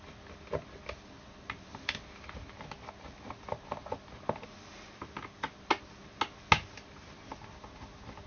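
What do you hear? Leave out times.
Small screws being undone from the plastic case of a Garmin eTrex 30 handheld GPS with a precision screwdriver: light, irregular clicks and ticks of the driver bit on the screw heads and the screws turning, scattered through with short pauses.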